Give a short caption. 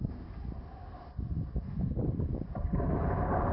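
The tail of an explosive demolition blast.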